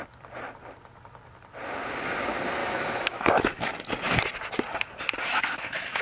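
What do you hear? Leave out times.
Camera handling noise as the camera is swept and jostled.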